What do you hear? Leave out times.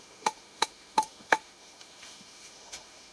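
Chopping through undergrowth.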